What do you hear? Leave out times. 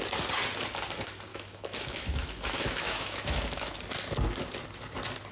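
Plastic courier mailer bag crinkling and crackling as it is handled and slit open with a knife.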